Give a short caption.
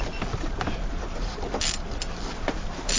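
Small outboard motor running at trolling speed under wind noise on the microphone, with scattered clicks and a couple of short hissing rushes.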